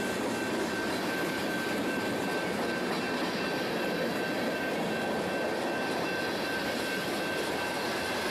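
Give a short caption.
Freight train cars, covered hoppers and tank cars, rolling past close by, a steady loud rumble and rattle of steel wheels on the rails, with a thin high-pitched squeal held over it.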